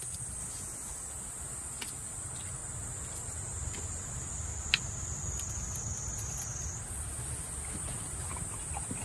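Steady high-pitched insect chorus, with a low rumble underneath and one sharp click a little past four and a half seconds in.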